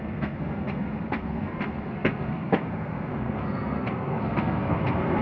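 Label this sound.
rumble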